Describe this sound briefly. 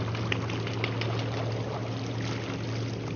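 Light waves lapping and sloshing against boats, with a steady low hum underneath.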